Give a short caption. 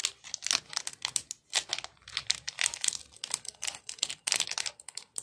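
A foil-lined plastic candy-bar wrapper crinkling and tearing as it is peeled open by hand.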